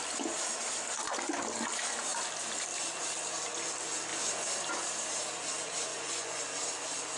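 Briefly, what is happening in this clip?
Crane Plumbing Atlas toilet flushing: a sudden rush of water.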